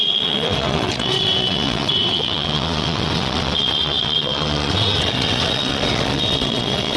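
Busy road traffic noise, with short high-pitched horn toots sounding on and off.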